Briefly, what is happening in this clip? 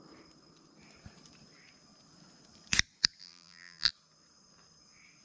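Night insects in the jungle keeping up a steady high-pitched chorus.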